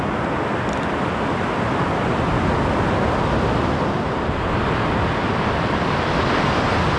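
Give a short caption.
Sea surf breaking on a sandy beach.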